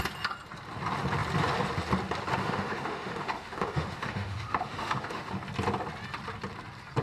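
Dirt and stones crunching and clattering as heavy earthmoving machinery works the fill. A few sharp clanks open it, then a dense run of crackling and crunching with scattered sharper knocks.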